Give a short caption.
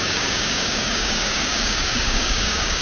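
A thin waterfall falling as spray down a rock face: a steady, even hiss of water.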